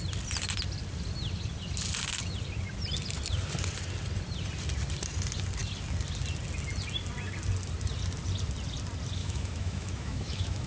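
A colony of large termites making their alarm rattle, soldiers drumming on the ground in short hissing rattles, the two loudest about a half and two seconds in, with fainter ones after. Faint bird chirps throughout.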